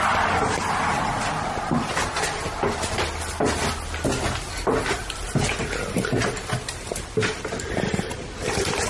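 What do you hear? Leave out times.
Footsteps going down concrete stairs and onto a concrete basement floor.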